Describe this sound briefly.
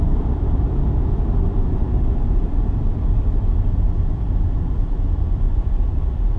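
Steady road and tyre rumble with engine noise, heard inside a Honda Accord's cabin while driving.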